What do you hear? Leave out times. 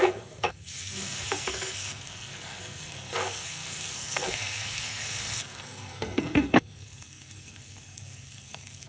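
Chopped onions, chillies and spices sizzling in hot oil in a frying pan on a gas burner, stirred with a wooden spatula.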